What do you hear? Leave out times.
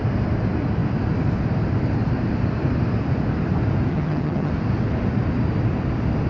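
Steady rumbling hiss of wind and water around a small boat on open water, even throughout with no distinct events.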